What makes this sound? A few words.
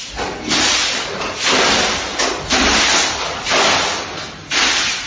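water splashing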